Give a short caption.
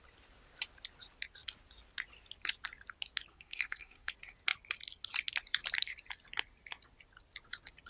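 A cat chewing and biting chunks of raw meat.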